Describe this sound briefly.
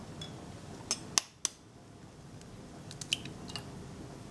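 Chicken eggs being cracked one after another into a ceramic bowl: irregular sharp taps and cracks of eggshell, some with a brief ring, over a steady low hum.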